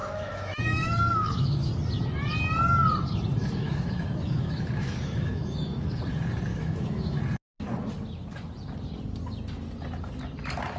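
Peafowl calling: three loud wails, each rising then falling in pitch, about a second and a half apart in the first three seconds. A low steady rumble follows, with the sound cutting out briefly about two-thirds of the way through.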